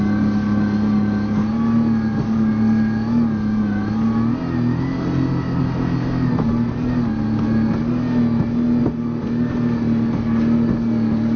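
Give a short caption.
Sea-Doo jet ski engine running at a steady cruising speed, heard from the rider's seat.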